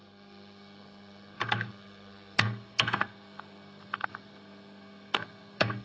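Keys pressed on a computer keyboard: a handful of sharp clicks at irregular intervals, some in quick pairs or short runs, over a faint steady hum.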